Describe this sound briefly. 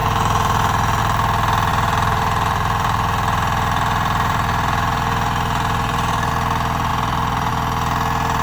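Kirloskar 8 hp walk-behind tiller running steadily as its rear rotary tines till the soil.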